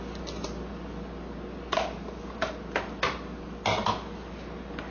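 A spoon knocking and tapping against the pot as it is worked through a thick, creamy filling: several short, sharp clacks at uneven intervals, most of them in the middle of the stretch.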